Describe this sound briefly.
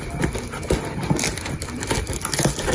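Packing tape being peeled and ripped off a cardboard box, with crackling and scraping of the cardboard flaps.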